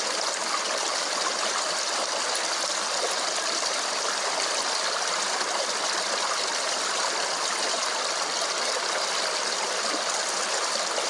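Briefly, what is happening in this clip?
Running stream water babbling in a steady, unbroken rush.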